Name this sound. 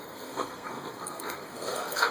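dog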